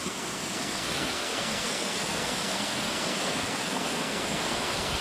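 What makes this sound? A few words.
water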